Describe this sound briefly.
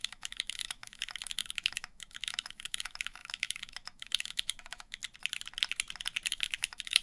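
Steady, fast two-handed typing on an LZ Phase mechanical keyboard with lubed H1 switches, a full carbon-fiber plate and GMK keycaps: a dense, continuous stream of key clacks with only a few brief pauses.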